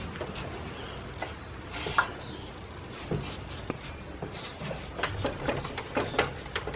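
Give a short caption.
Scattered light clicks and knocks of hands and a wrench working on a BMW M54 engine's serpentine belt and pulleys while the belt is refitted.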